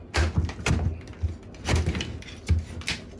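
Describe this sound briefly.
Boiled lobster being cut with a kitchen knife on a wooden cutting board: irregular cracks and crunches of shell and knocks of the blade on the board.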